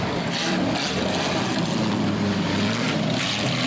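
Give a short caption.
Engines of several off-road race rigs revving hard at once as they race through snow, their overlapping pitches rising and falling unevenly with the throttle.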